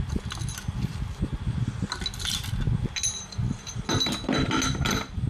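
Light metallic clinks and taps from metal engine parts and tools being handled: a few single clinks midway, then a quick cluster of sharper clinks near the end, over a low background rumble.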